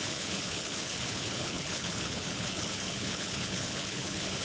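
Heavy rain falling on a moving vehicle, heard from inside the cab, with the vehicle's engine running steadily underneath.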